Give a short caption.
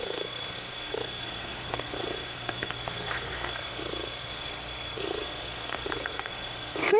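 Domestic cat purring while kneading, the purr swelling softly in an even rhythm of breaths, with a few faint clicks.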